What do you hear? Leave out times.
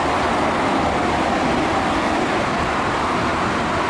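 Boeing 747-400 jet engines roaring as the airliner rolls out on the runway after landing.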